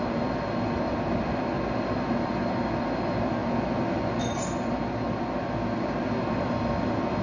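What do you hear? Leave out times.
Metal lathe running steadily while a part is turned: an even motor-and-gearbox drone with a steady whine.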